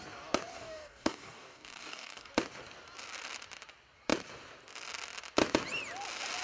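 Aerial firework shells bursting: about eight sharp bangs at uneven intervals, including a quick double bang about five and a half seconds in, with crackling between them.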